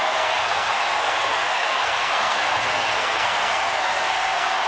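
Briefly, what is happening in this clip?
Baseball stadium crowd giving a standing ovation, a steady, unbroken wash of cheering and clapping.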